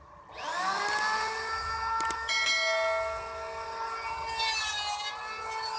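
KYUHO K282 electric hand planer, mounted upside down as a jointer, switched on: its motor spins up over the first second to a steady high whine, then its cutter shaves a board pushed along the fence, with a couple of sharp knocks and the whine wavering as the wood passes.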